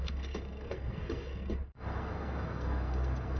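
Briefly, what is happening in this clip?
Steady wind rumble on the microphone while riding a mountain bike.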